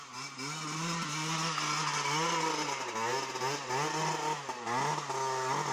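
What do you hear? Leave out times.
Dirt trail motorcycle engine revved hard in repeated bursts, its pitch swinging up and down again and again, as the bike struggles stuck on a slope with the rear wheel spinning and throwing smoke.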